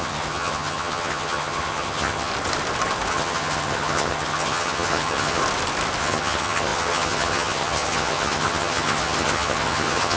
Berlin Bürknerstr., backyard window - light ice rain, thunder